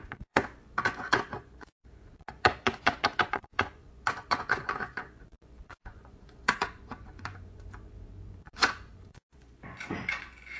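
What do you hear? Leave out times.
Small plastic Littlest Pet Shop figurines tapped against a hard surface in quick runs of light clicks, the way the toys are made to walk.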